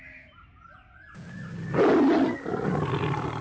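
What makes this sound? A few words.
tiger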